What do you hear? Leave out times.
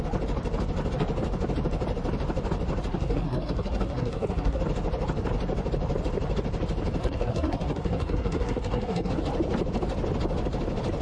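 A 15-inch gauge steam train, hauled by the locomotive River Mite, running steadily along the line: a continuous, unbroken running noise from the train under way.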